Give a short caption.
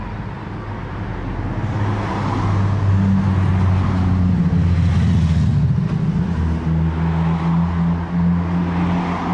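Road traffic on a street.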